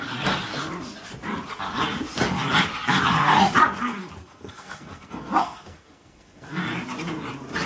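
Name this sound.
dog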